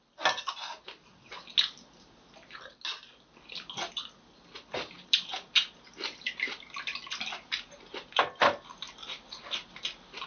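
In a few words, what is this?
utensils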